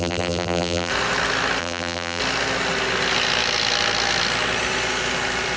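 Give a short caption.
Farm tractor engine running as it tows a manure spreader across a field.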